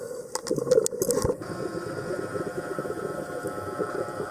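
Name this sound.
scuba bubbles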